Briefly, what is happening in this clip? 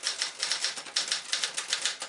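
Fast, steady typing on a 1974 Adler J5 manual portable typewriter: rapid clacking of the typebars striking the platen, broken by a few brief pauses.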